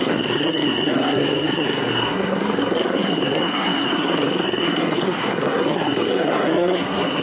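Many motorcycle engines and an auto-rickshaw engine idling and revving in a dense crowd of traffic at close range, a steady mass of engine noise with a thin high-pitched whine behind it.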